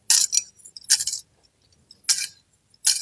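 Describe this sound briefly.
Metal chains of a thurible clinking as the Gospel book is incensed.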